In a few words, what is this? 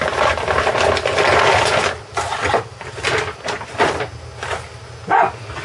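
plastic bag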